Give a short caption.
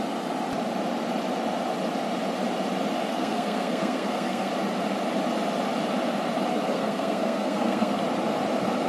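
Steady rushing rumble of a train, slowly growing louder as it approaches.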